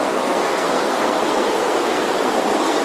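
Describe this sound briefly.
Steady rush of the Firehole River's fast current, heard close at water level.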